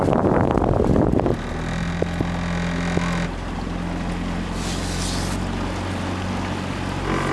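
Boat engine running with a steady low drone. For the first second and a half, wind buffets the microphone loudly.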